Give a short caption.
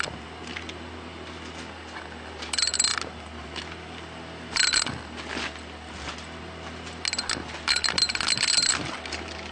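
Stick vacuum running steadily over a shag rug, with bursts of coins clattering and clinking as they are sucked up through the head and tube.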